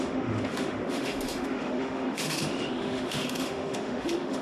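Aluminium foil wrapper crinkling in short, irregular crackles as a soft taco is handled on it, with chewing between.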